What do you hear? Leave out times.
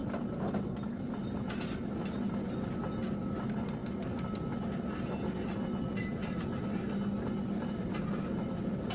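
Forging press running with a steady, loud, heavy mechanical drone.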